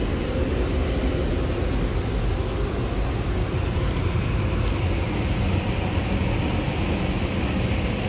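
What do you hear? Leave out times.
On-board Premier dryer blowers on an Istobal Flex-5 touchless car wash gantry, running steadily as the gantry passes over the car, heard from inside the car.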